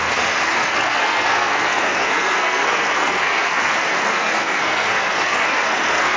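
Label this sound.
audience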